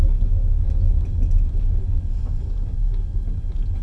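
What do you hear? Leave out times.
Passenger train running, heard from inside the carriage as a steady low rumble.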